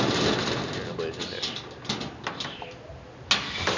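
A garden shed's panel door rattling and clattering as it is pushed and tried while locked, with a few short knocks and a sharp clack about three and a half seconds in.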